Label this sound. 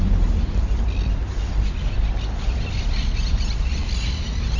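birds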